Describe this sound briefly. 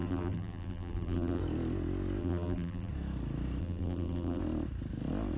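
Engine of an off-road race machine heard on board during a lap, running hard.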